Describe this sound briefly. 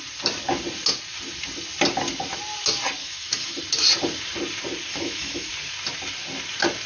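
Bok choy stir-frying in a nonstick wok: a black spatula scrapes and taps against the pan over a steady sizzle.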